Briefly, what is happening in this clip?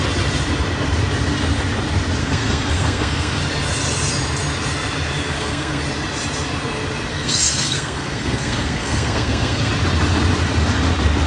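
Double-stack intermodal container well cars rolling past at speed, their steel wheels running steadily on the rails, with a few brief high-pitched squeals from the wheels.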